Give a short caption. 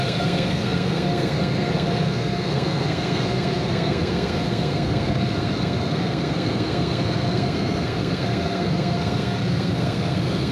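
Mark VII Aquajet XT touchless car wash gantry running steadily as it passes the car: a constant rushing noise with a steady whine over it, heard from inside the car.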